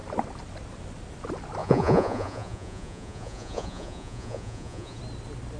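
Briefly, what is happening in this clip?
A hooked trout splashing at the water's surface as it is played on a fly rod.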